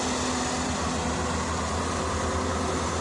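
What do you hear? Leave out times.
Caterpillar E120B excavator's diesel engine running steadily under load as it digs and swings, with the engine's low drone and faint whining tones that shift now and then.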